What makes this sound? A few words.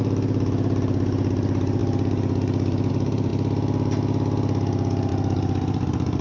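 tractor engine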